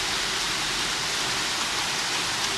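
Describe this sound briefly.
Steady rain falling on tree leaves and a tiled roof, an even hiss.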